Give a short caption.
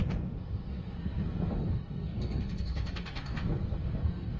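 Wind buffeting the microphone on the open deck of a moving river boat, a constant low rumble.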